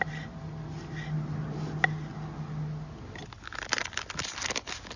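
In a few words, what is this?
plastic packet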